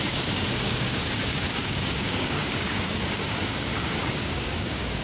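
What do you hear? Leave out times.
Steady hiss of a rain-soaked street.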